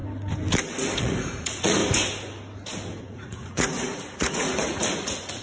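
Airsoft guns firing: three loud sharp cracks, one about half a second in and two close together about three and a half to four seconds in, with softer knocks and rustling between.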